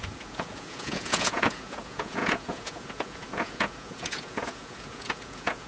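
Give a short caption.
Irregular small clicks, taps and light metallic rattles of hand work on automotive wiring: wires, connectors and small tools being handled.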